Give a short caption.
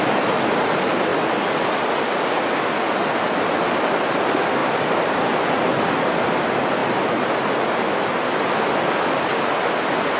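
Surf on a flat sandy beach: small waves breaking and washing up the sand, heard as a steady rushing hiss.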